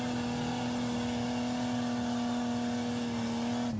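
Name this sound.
car engine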